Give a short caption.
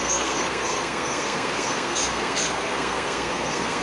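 Steady rush of flowing stream water under many short, high bird chirps.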